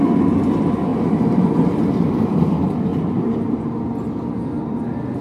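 Tatra T4D tram rolling past on curved street track, steel wheels on rails. The noise is loudest at first and fades steadily as the tram moves away.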